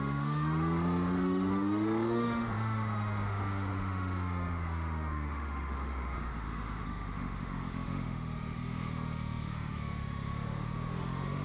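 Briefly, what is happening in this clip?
Motorcycle engine heard from on board, climbing in pitch as it accelerates out of hairpin bends and dropping as it slows for the next, several times over.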